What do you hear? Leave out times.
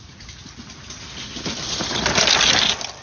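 Mountain bike rolling fast over a leaf-covered dirt trail and past close by.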